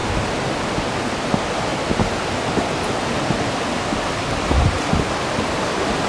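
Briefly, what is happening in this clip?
Steady rush of a rocky mountain stream and waterfall: an even hiss of flowing water, with a few soft low thumps now and then.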